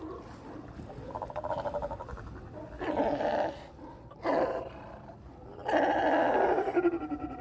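California sea lions barking, about five loud calls in a row with short gaps between them, the longest lasting about a second and a half near the middle.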